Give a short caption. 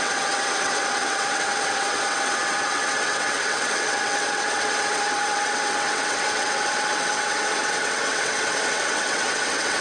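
Dry high-speed turning of Inconel 718 with an NTK SX7 SiAlON ceramic insert on a lathe: a loud, steady cutting noise with several high, steady whining tones.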